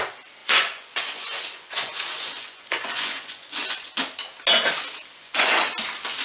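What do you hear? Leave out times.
Split firewood being knocked and stacked into a brick wood stove's iron firebox: a long, irregular series of wooden clunks and metallic clinks against the stove's iron fittings.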